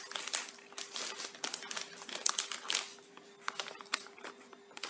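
Clear plastic packaging bag of a squishy toy crinkling as a hand presses and handles it, in irregular crackles.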